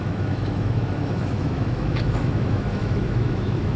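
Steady low hum of a convenience store's cooling equipment (refrigerated display cases and air conditioning), with a faint click about two seconds in.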